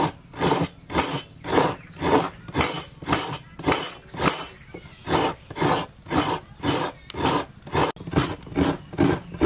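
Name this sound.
coconut grater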